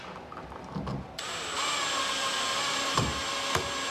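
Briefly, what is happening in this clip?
Cordless drill/driver driving the mounting screws of a light switch into its electrical box.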